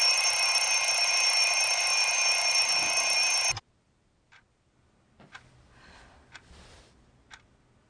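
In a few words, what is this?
phone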